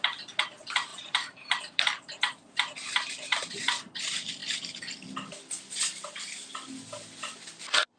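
A quick, irregular series of short scratching, rustling clicks, about three or four a second.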